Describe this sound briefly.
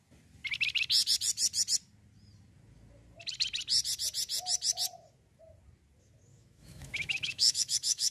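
Caged flamboyan songbird singing in full voice.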